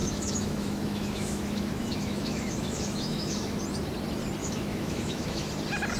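Outdoor ambience: a steady background hiss with scattered small-bird chirps, busier in the first couple of seconds and then sparse.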